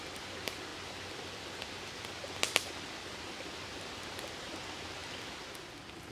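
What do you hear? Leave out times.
Steady hiss of rain and a creek, with a few sharp crackles from a small campfire of wet kindling.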